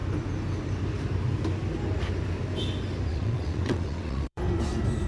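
Leyland bus's diesel engine running at idle, a steady low rumble, with small scattered clicks and knocks around it. The sound drops out completely for an instant about four and a half seconds in.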